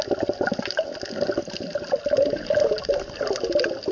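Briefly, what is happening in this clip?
Water rushing and gurgling around an action camera held underwater while snorkeling, over a constant crackle of fine clicks.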